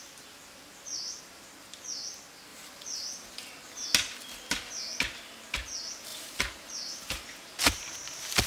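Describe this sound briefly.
A sharpened wooden stick driven into hard soil to dig a hole.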